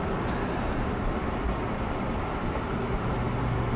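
Steady low-level room noise: an even hiss with a faint low hum underneath.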